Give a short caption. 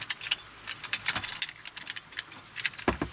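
Metal Irector pipe joints and coated steel pipes being handled and fitted together by hand: short metallic clicks and clinks in irregular clusters, like jangling keys.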